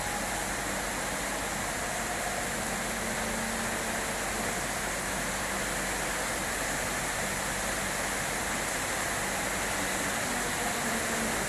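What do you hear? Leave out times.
Steady rain falling, an even hiss with no breaks or single events.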